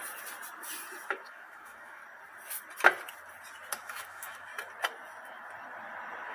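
A few light knocks and clinks from a 09K automatic transmission's oil pan as it is worked free and lowered by hand, the loudest about two and a half seconds in, over a faint steady hiss.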